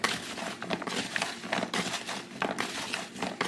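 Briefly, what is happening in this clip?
Kitchen handling noise while seasoned lamb chops are being mixed and readied for the oven: a dense run of irregular crinkling, rustling and small clicks, over a faint steady hum.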